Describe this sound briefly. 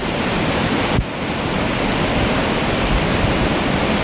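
Low, irregular thumps.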